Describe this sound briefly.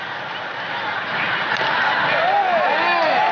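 Baseball stadium crowd noise.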